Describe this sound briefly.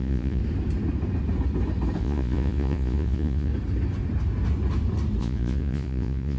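Freight cars of a mixed freight train rolling past close by: a loud, steady rumble of steel wheels on rail.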